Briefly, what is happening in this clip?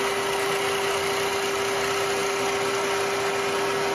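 Bridgeport vertical milling machine running steadily with a constant hum.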